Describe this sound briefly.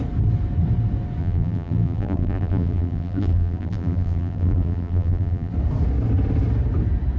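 Eizan Electric Railway train running, heard from inside the front car: a continuous low rumble of wheels on rail with a few sharp clacks at intervals and a faint steady tone.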